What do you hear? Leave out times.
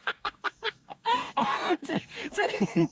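People's voices talking close to the microphone in quick, broken phrases, the words not made out.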